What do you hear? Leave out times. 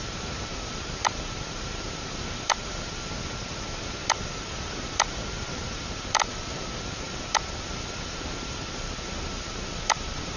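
Computer mouse clicking.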